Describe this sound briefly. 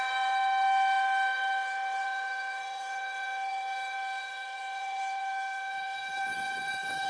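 Federal Signal 2001-SRNB rotating electromechanical siren sounding a steady single-tone alert, its loudness swelling and fading as the horn turns.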